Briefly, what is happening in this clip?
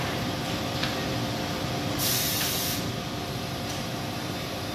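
Okuma Multus U4000 CNC mill-turn lathe powered up: a steady hum of pumps and fans with several steady tones, broken by several short hisses.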